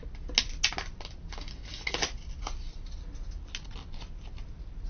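Thin plastic protective wrap being peeled off a new Apple Pencil, crinkling and crackling in a few sharp crackles, most of them in the first three seconds, then only faint ticks.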